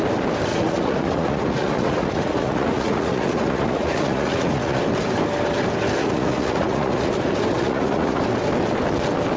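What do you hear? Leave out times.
Steady rush of wind on the microphone, mixed with the running noise of a moving T-class diesel-electric locomotive.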